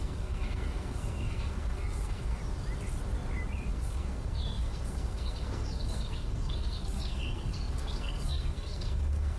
Via Evangelista Torricelli, Verona VR, Italia - Bees on the old railway
Walk along the old railway tracks transformed into a pedestrian path.
Veneto, Italia, 11 June 2021, 15:13